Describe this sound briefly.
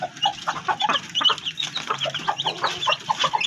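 Chickens, a white Polish hen and a white rooster, clucking in a steady stream of short, sharp calls.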